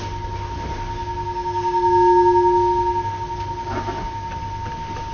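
A singing bowl ringing with a steady low tone and higher overtones. The tone swells louder around the middle and then fades back.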